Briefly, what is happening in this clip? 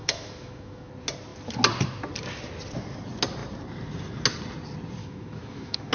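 Irregular sharp clicks and clinks of tools and metal parts being handled in a car's engine bay, about ten over the stretch. A faint steady hum runs underneath.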